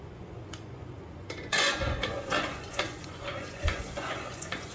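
A steel plate clatters down as a lid onto a stainless-steel kadhai about two seconds in. It is followed by irregular light clicks and scrapes from the covered pan of freshly popped popcorn.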